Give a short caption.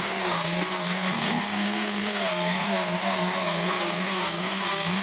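Handheld electric angle grinder with a sanding disc running continuously as it sands a wooden board.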